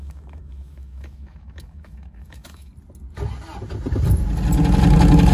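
Keys clicking in the ignition, then the 1973 MGB's 1.8-litre four-cylinder engine is cranked and starts about three and a half seconds in. It catches and runs loudly near the end.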